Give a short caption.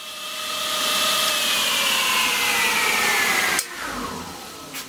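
Table saw running at full speed.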